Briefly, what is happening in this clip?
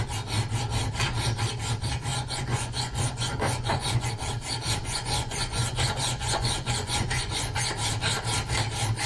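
Hand file scraping back and forth across the steel edge of a chipper-shredder blade clamped in a vise: quick, steady rasping strokes that sharpen it to a straight, even edge.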